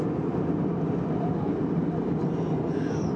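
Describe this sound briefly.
Steady, unchanging low-pitched cabin noise of an Airbus A319 jet at cruise, heard inside the cabin: engine and airflow noise.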